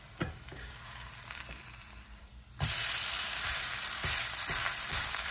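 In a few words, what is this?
frying pan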